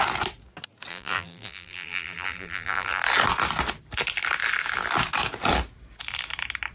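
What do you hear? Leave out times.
Thin dried films of clear glitter slime being peeled off plastic, metal and glass containers with tweezers.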